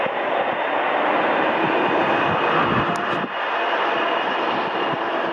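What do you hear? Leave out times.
Jet engines of a Boeing 747-8F freighter running as it taxis.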